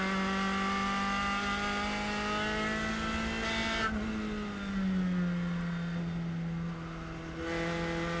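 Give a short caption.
Spec Racer Ford Gen3's 1.6-litre Ford four-cylinder engine at racing speed. Its note climbs through each gear, drops at every shift and falls away under braking for the corners, over and over.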